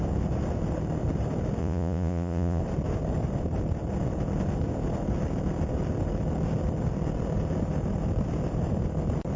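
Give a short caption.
Kawasaki ER-5's parallel-twin engine running steadily and loud through a short Delkevic Mini 8-inch slip-on exhaust while the motorcycle is ridden along.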